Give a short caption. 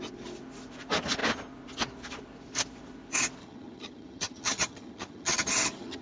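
MIG welder arcing in short crackling zaps, about a dozen and a half at irregular spacing, some in quick clusters, as a nut is tacked onto a seized bolt to get it out. A steady low hum runs beneath.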